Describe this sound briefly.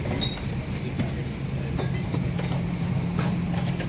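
Steady low hum of an Airbus A330-300's cabin air conditioning during boarding, with scattered light clicks and knocks from passengers moving down the aisle.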